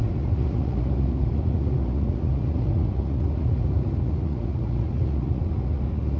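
Steady low rumble of a car's tyres and engine heard inside the cabin while driving.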